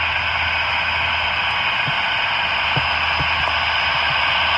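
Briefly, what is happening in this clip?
HO-scale model freight train running on track.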